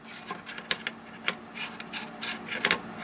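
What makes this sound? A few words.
band saw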